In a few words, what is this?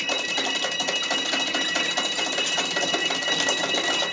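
rattle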